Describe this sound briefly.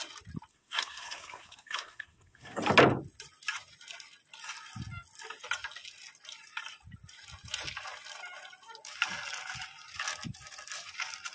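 Sea water sloshing and dripping in irregular splashes.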